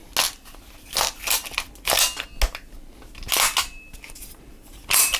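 A run of about ten sharp metallic clicks and snaps at uneven spacing, a few leaving a brief high ring, as the freshly assembled EHT BRN-180S airsoft rifle is loaded and its action worked in a function test.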